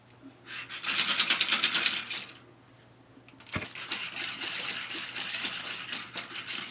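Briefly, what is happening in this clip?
Plastic shaker bottle shaken to mix a scoop of pre-workout powder into water.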